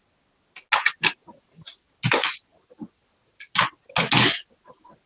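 Keys typed on a computer keyboard: a string of short, separate keystrokes in small groups, starting about half a second in, as a chip part number is entered.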